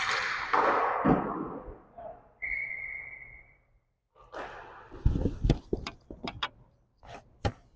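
A referee's whistle blows once, about two and a half seconds in: a single steady note held for about a second, stopping play in an inline hockey game. Before it comes a loud rush of scraping, and after it a run of sharp clacks and knocks from sticks and gear on the concrete rink floor.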